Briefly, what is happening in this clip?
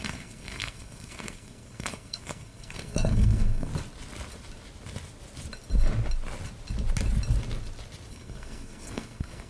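Reformed gym chalk crushed and crumbled between bare hands over a bowl of chalk powder: dry, crunchy crackling and crumbling throughout.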